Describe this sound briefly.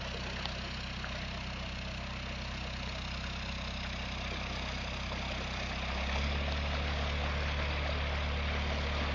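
Narrowboat's inboard diesel engine running slowly with a steady low hum.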